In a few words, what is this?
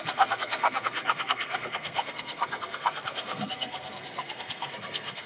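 model train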